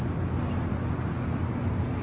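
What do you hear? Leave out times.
Steady low outdoor rumble with faint bird chirps now and then.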